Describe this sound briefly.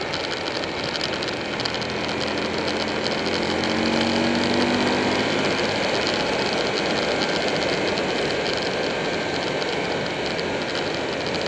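Buell 1125R's V-twin engine running at road speed under heavy wind and road noise.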